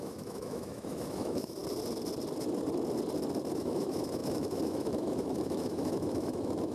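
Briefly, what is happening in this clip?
Wind and road noise at a motorcycle-mounted camera while riding a Zero SR electric motorcycle.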